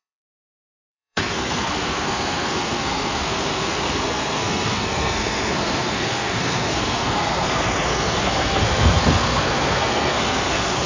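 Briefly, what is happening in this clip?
Floodwater rushing down a street in heavy rain: a steady, dense hiss.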